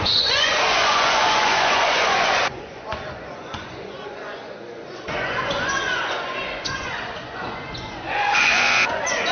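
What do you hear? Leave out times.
Game sound in a gymnasium: a basketball bouncing on the court amid players' and spectators' voices and shouts, echoing in the hall.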